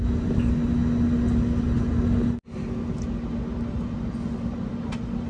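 Airliner cabin noise: a steady low rumble of engines and air with a constant hum. It breaks off sharply at the start and again about two and a half seconds in, and the first stretch is louder.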